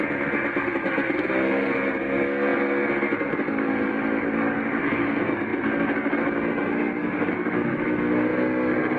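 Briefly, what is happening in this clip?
Dirt bike engine heard from on the bike, running continuously and repeatedly revving up and falling back as the rider works through the throttle and gears and picks up speed.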